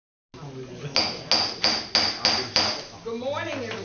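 Gavel rapped six times in quick succession, about three strikes a second, each strike with a short high ring: the chair calling the meeting to order.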